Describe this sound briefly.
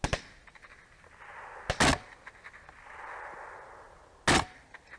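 Four rifle shots.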